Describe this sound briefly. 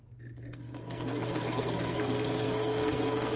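Black electric sewing machine stitching a quarter-inch seam in pieced fabric strips.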